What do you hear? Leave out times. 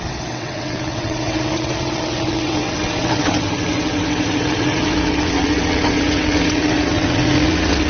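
Genie GTH-5519 telehandler's diesel engine running under load while carrying a car body on its forks. Its pitch dips and comes back up several times as the throttle changes.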